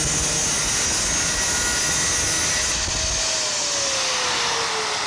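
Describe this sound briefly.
Electric angle grinder with a thin cut-off disc cutting through aluminium sheet, loud and screeching.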